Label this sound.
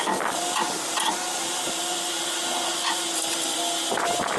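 ambient noise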